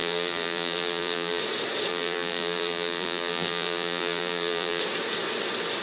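Frozen hamburger patties sizzling steadily in a hot pan, with a few faint pops.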